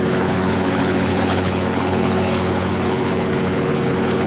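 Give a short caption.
Paramotor engine and propeller running hard through the take-off run and climb.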